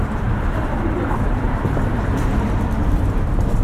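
A dove cooing in short low notes, over a steady low outdoor rumble.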